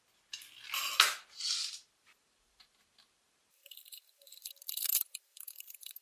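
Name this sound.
electric motor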